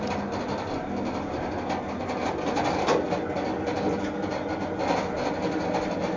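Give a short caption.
Steady mechanical hum with a few held low tones, in a cramped metal compartment of a submarine.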